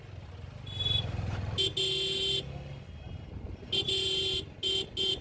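Vehicle horn honking over road traffic: one long honk about one and a half seconds in, then a long honk and two short ones near the end, with a low engine rumble underneath.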